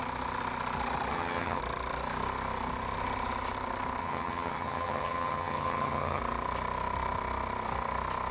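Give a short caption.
Homemade scroll saw driven by a 775 DC motor, running steadily as its reciprocating blade cuts a curved line through a thin PVC sheet. A steady mechanical hum with a high tone that starts suddenly and holds even throughout.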